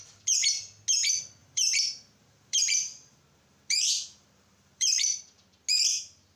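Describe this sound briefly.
Lovebird calling.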